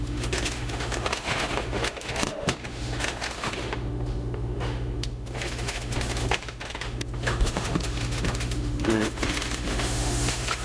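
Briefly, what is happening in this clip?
Rapid clicks, taps and light clatter of things being handled on a kitchen counter, over a steady low hum.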